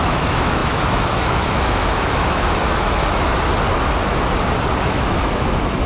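Five-segment solid rocket booster of NASA's Space Launch System firing on a horizontal test stand: a loud, steady rushing noise, heavy in the deep low end. The top end thins slightly near the end as the roughly two-minute burn nears its close.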